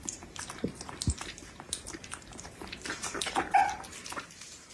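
A puppy suckling food from a feeding syringe: faint wet smacking clicks, with one short high whimper about three-quarters of the way through.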